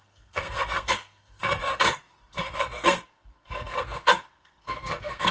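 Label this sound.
knife chopping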